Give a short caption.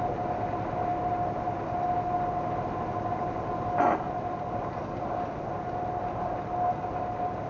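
Cab noise of a vehicle driving at highway speed.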